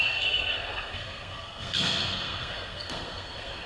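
Volleyball being hit during a rally in an echoing gym: a sharp hit about two seconds in and a lighter one about a second later, each ringing on in the hall. A brief high squeak sounds at the start.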